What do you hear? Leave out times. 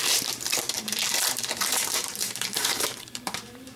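Foil wrapper of an Upper Deck hockey card pack crinkling as it is torn open and the cards are pulled out.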